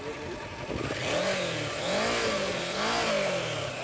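Kawasaki Versys 650's parallel-twin engine revved in about three blips of the throttle, the pitch rising and falling each time.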